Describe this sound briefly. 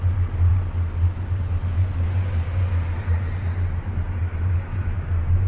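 City street ambience dominated by a steady low rumble, with an even wash of traffic noise above it.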